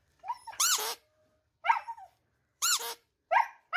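Siberian husky 'singing': about six short, high whine-howls, each rising and falling in pitch, with brief gaps between them.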